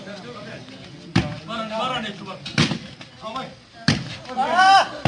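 A volleyball struck hard by players' hands during a rally: about five sharp slaps a second or so apart, the loudest about halfway through. Players and spectators shout between the hits, with one long call near the end.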